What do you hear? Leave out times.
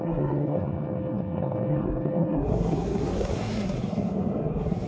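A racing engine runs hard through a practice lap, its pitch rising and falling again and again as it accelerates and slows for corners.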